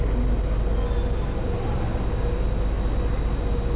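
Steady idle hum and low rumble inside a monorail car standing at a station with its doors open, with a constant mid-pitched tone and a faint high whine over it.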